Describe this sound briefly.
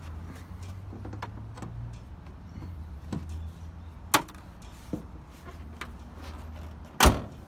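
The bonnet of a 2017 Hyundai i30 being shut.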